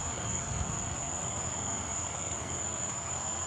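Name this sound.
cricket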